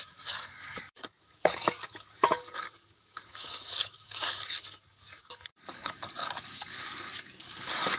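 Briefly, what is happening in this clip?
Handling noises: banana leaves rustling and crinkling against woven bamboo trays, with scattered sharp clicks and taps.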